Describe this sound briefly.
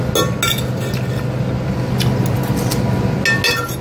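Metal fork clinking and scraping against a ceramic plate while picking up the last of a salad.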